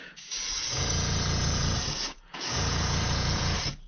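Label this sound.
airbrush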